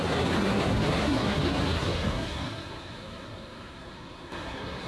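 Ocean surf washing up on a pebbly beach: a swell of wave noise that builds over the first second or so, then fades away over the next two seconds.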